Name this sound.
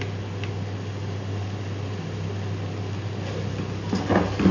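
spatula stirring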